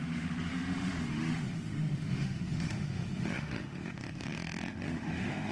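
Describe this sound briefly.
Several race quads' engines revving hard on a dirt track, pitch rising and falling as riders open and close the throttle through the turns and jumps.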